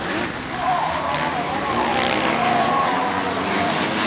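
Several MX2 250 cc four-stroke motocross bikes revving hard, their engine pitch rising and falling with throttle and gear changes.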